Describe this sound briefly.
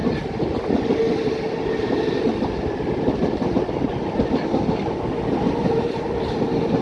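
South Western Railway Class 455 electric multiple unit running past on the tracks below, a steady rumble with its wheels clattering over the rail joints and points.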